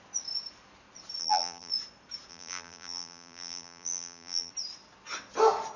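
A dog whining and giving a few short barks, the loudest about two-thirds of the way through.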